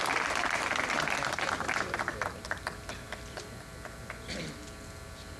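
Audience applause dying away: dense clapping for about two seconds, then thinning to a few scattered claps that fade out.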